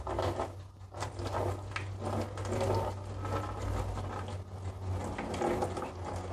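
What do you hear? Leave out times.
Light, irregular kitchen clatter and knocks over a steady low hum.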